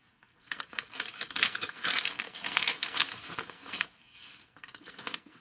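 A small plastic baggie crinkling and rustling as it is opened by hand, a run of quick crackles that dies down near the end.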